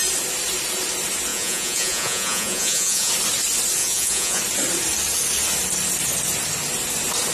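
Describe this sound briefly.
Perforated metal skimmer clanking against a wok as fried batter bits are scooped out of the hot frying oil, over a steady sizzle.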